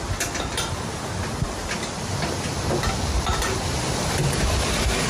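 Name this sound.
wind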